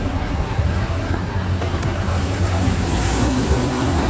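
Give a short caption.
Road traffic heard from inside a car.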